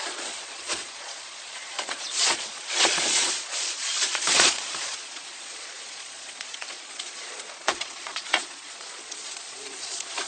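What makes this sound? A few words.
bamboo floor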